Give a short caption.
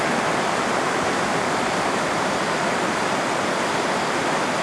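River rapids rushing steadily, an even continuous wash of water.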